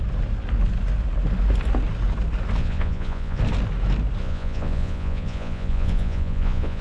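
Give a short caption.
Mountain bikes riding a rocky dirt trail, heard through an action-camera microphone on a following bike: a steady deep rumble of wind buffeting the microphone, tyres rolling over gravel and rock, and frequent sharp clicks and rattles as the bike hits stones.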